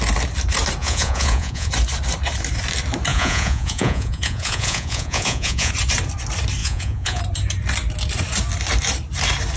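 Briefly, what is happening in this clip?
Pizza cutter wheel rolling through the flaky, baked lattice crust of an apple pie, the crust crackling and crunching in many small, irregular crackles.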